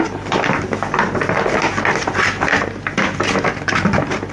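Foil blind-bag wrapper and folded paper insert crinkling and rustling as they are handled, in a run of irregular crackles.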